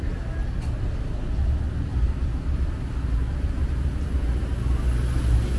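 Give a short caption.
Street traffic.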